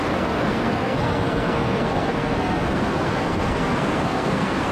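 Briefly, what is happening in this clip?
Fast, muddy mountain river rushing over boulders: a steady, loud rush of water.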